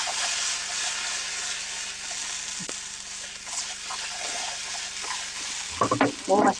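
Whole garlic cloves sizzling in a frying pan as the pan is tossed, a steady frying hiss with a few light clicks. A voice breaks in near the end.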